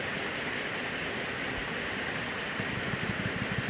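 Steady background noise with no speech: an even hiss over a low rumble, the rumble getting a little choppier near the end.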